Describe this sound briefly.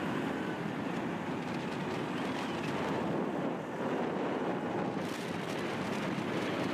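Wind rushing over the microphone and road noise from a moving motorcycle taxi in traffic: a loud, steady rush with no clear engine note.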